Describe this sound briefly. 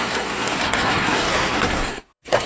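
Steady outdoor background hiss with a few sharp clicks.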